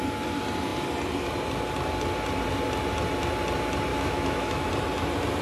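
Chinese diesel parking heater running: a steady hum of its blower and burner with a thin constant whine, and the faint regular ticking of its pulsing fuel pump close by.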